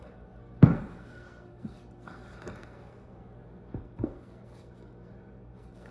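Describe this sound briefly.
A handful of short knocks and thuds as a plastic mixing bowl and a silicone loaf mold are moved and set down on a tabletop.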